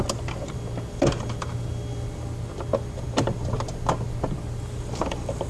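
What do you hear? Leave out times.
Scattered light clicks and clatter of multimeter test leads being handled and connected to a jump pack's terminals.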